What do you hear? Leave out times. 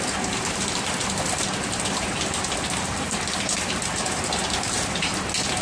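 Heavy rain splashing onto wet paving and standing water: a steady hiss dense with separate drop ticks.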